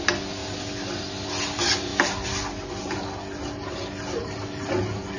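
A long metal spoon stirring thickening milk in a stainless steel pot, clinking and scraping against the pot's sides and bottom every so often.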